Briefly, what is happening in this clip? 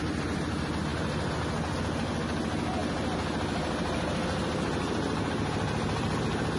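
Large peanut-shell grinding machine running steadily, a loud, even machine drone with a constant low hum.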